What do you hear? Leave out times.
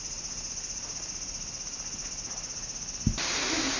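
A steady, high-pitched insect chorus, its level stepping up and down with short clicks at each cut.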